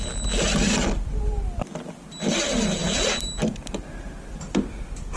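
DeWalt cordless drill-driver running in two bursts of about a second each with a steady high whine, driving a slightly larger screw through a camera bracket into the bus's sheet-metal skin because the first screw was loose in the hole. A few short clicks follow near the end.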